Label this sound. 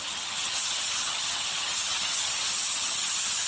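smoke bomb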